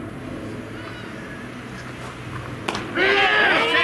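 A single sharp crack of a baseball bat hitting the ball about three seconds in, followed at once by several players shouting.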